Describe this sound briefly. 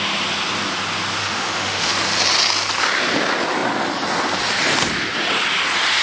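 Wind rushing over a camcorder microphone outdoors.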